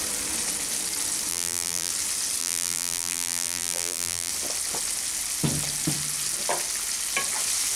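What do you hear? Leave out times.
Onion, tomato and green peas sizzling steadily in oil in a nonstick kadai, a continuous frying hiss.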